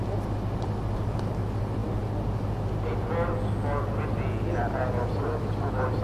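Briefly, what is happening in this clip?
Outdoor background noise with a steady low hum throughout.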